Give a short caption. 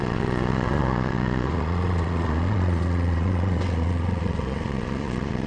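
Petrol walk-behind lawn mower engine running steadily under load while cutting grass.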